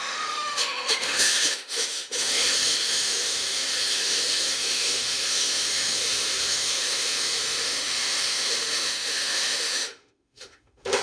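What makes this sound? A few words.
power saw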